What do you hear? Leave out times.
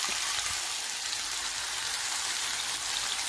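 Thinly sliced onions frying in hot oil in a wok.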